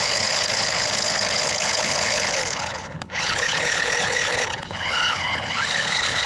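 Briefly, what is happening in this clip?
Small electric drive motors of a stunt RC car whining at speed as its wheels spin in dirt and against rocks. The whine cuts out and starts again several times as the throttle is released and reapplied.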